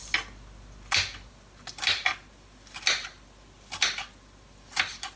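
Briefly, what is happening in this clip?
Kitchen knife chopping a tomato on a bamboo cutting board.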